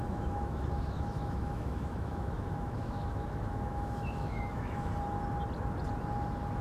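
Steady low rumble of distant road traffic, with a constant faint hum held on one pitch throughout. A few faint short bird chirps come over it, one about four and a half seconds in.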